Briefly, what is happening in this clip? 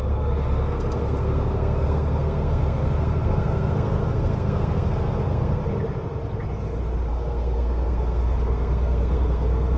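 Peterbilt semi truck's diesel engine and road noise inside the cab while under way: a steady low rumble.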